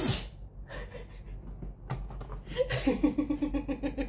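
A woman laughing: a sharp burst of breath at the start, then a run of quick, rhythmic ha-ha pulses from about three seconds in.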